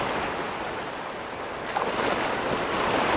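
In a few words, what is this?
ambient noise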